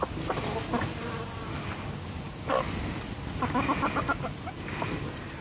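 Hens pecking at a pile of spinach leaves, with scattered sharp pecking ticks, and a quick run of soft clucks about three and a half seconds in.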